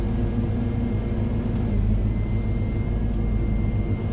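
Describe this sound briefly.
Scania N230UD OmniDekka double-decker bus heard from the upper deck while in service: its five-cylinder diesel engine drones steadily, with a faint high whine coming and going above it.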